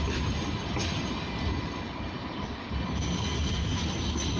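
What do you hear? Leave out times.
Alstom Citadis light-rail tram rolling slowly past.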